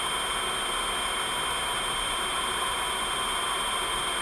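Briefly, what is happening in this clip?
Steady jet aircraft cockpit noise in cruise: a constant rush of engine and airflow heard inside the canopy.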